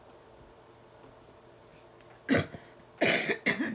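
A woman coughing three times in quick succession, beginning a little past halfway; the second cough is the loudest.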